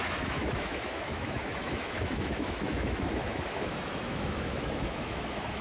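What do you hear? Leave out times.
Strong wind buffeting the microphone with a low, gusty rumble.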